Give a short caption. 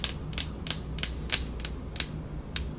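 Long fingernails tapping rapidly on a speckled stone-look countertop, a quick, continuous patter of sharp clicks over a low steady hum.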